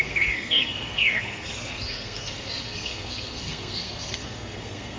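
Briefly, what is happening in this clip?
Wild birds calling on a forested hillside: a quick series of short rising-and-falling chirps.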